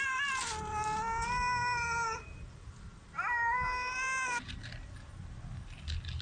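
Hungry street cat meowing: two long meows, the first lasting about two and a half seconds, the second shorter and rising in pitch at its start, about three seconds in.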